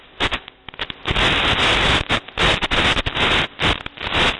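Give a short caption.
Crackling and popping static from an analog FPV video link's audio as the radio signal breaks up, over a faint steady hum. The crackle thickens into loud bursts of hiss.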